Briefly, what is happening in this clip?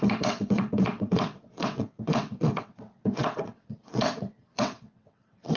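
Chef's knife slicing an onion on a wooden cutting board: quick, sharp knocks of the blade through the onion onto the board, in runs with short pauses.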